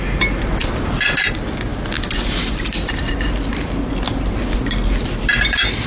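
Cutlery clinking and scraping on dinner plates as people eat, scattered light clicks with a louder cluster of clinks about a second in and another near the end.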